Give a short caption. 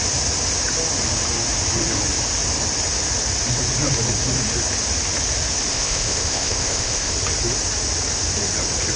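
Steady outdoor summer ambience dominated by a continuous high insect chorus, with faint murmurs of distant voices.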